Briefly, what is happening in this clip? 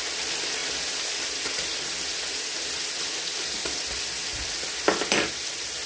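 Meat sizzling and frying in two pans, a steady hiss, with a few light knocks.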